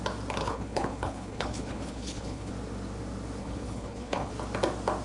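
Steel carving knife cutting into a stone seal in short, sharp scraping strokes. There is a cluster of about six in the first two seconds, a pause, then another cluster of about six near the end.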